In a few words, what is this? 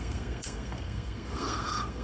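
hand tool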